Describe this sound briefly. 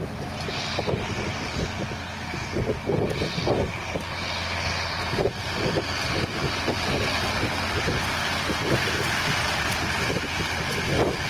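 Diesel engine of a John Deere tractor running steadily as it pulls a rotary hay rake, with gusts of wind buffeting the microphone.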